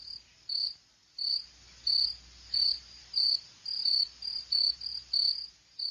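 A cricket chirping: short, high chirps repeated evenly about one and a half times a second, over a faint low hum.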